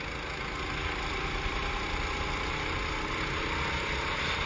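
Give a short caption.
Racing kart's engine running hard, heard onboard, its pitch dropping and climbing again several times as the kart lifts for corners and accelerates out, over a constant rush of wind and tyre noise. It gets a little louder in the later part.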